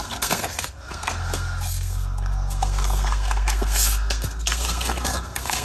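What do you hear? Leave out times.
Paper banknotes being counted and flipped by hand, with short crisp rustles and crinkles of the bills. A low hum comes and goes underneath.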